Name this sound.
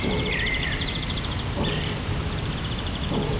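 knocking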